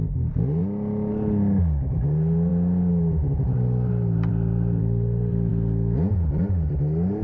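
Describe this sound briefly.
Snowmobile engine running under a constantly worked throttle, its pitch rising and falling.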